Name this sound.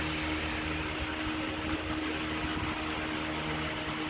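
mechanical hum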